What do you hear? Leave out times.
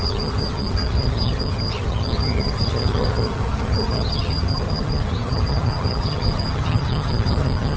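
Honeybees buzzing as they fly in and out of a hive entrance. Over it runs a steady high chirping.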